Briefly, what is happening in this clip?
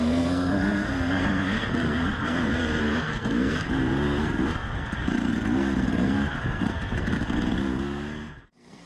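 KTM dirt bike engine running under load on a trail ride, its pitch rising and falling as the throttle is worked.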